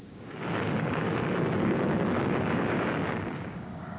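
Rocket motor running: a loud rushing rumble that swells about half a second in and eases off toward the end.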